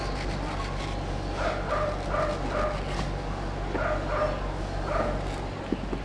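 A dog barking, a series of about seven short barks in two bunches, over a steady background hum, with a sharp click near the end.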